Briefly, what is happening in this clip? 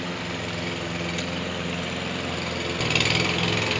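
Makita walk-behind lawn mower's Briggs & Stratton 675 series 163cc single-cylinder engine running steadily while mowing grass.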